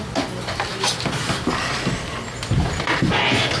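A few short, sharp knocks and taps as a laptop is set down on a wooden meeting table and handled, over a low room murmur; the strongest tap comes about three seconds in, followed by a brief hiss.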